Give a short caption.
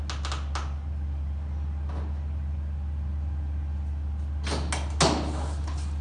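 Aluminum trim coil being handled and bent on a portable siding brake: the thin sheet wobbling and rattling and the brake clanking as its handles are worked, in a string of separate clanks and rattles.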